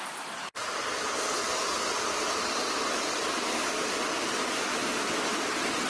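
Container freight train hauled by a red electric locomotive, rolling through a station: a steady rush of wheel-on-rail noise. Just before it, a brief dropout about half a second in ends the sound of a passing commuter train.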